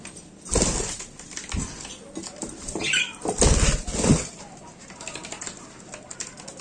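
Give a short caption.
Budgerigars bathing at a shallow glass bowl of water.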